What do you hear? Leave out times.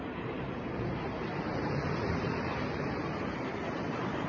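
Jet engines of a formation of Alpha Jets flying past.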